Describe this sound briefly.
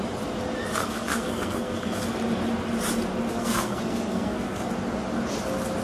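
Strips of young coconut palm leaf rustling and crackling now and then as they are woven by hand into a ketupat casing, over a steady low hum and hiss.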